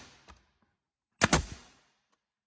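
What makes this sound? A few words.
stapler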